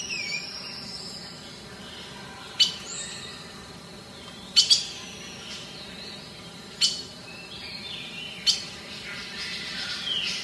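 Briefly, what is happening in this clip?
Wild birds calling: scattered short chirps and sharp chip notes.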